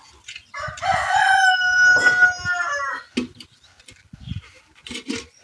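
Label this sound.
rooster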